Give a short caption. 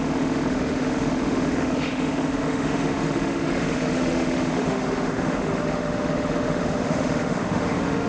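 A motor running steadily with a constant hum.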